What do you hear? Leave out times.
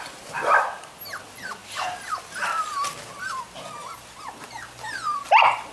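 Five-week-old Hungarian puli puppies yipping and barking as they play-fight. A few quieter yips and thin whines come first.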